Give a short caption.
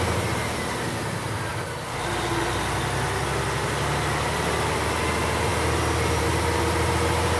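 A heavy vehicle's engine runs steadily.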